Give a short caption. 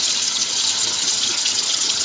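Bathroom sink faucet running while a face is rinsed of scrub.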